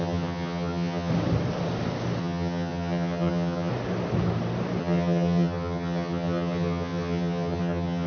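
Apache 47 offshore powerboat's engines running at speed with a steady low drone, over the rush of waves, spray and wind. A brief thud comes about five seconds in.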